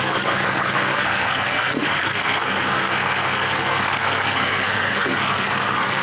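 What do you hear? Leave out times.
2003 Ford 6.0 PowerStroke V8 turbo-diesel running at cold high idle, first muffled inside the cab with a few clicks.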